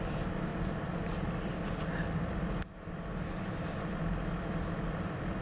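Steady low mechanical hum of a running motor, dipping briefly about halfway through.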